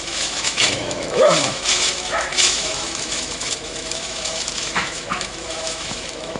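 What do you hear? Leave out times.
Dry coconut fronds crackling and rustling under a small dog's steps as it moves over the pile.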